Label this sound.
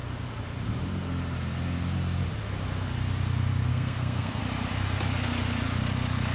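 motorcycle exhaust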